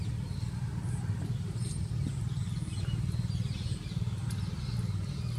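A steady low rumble with faint short high chirps scattered over it.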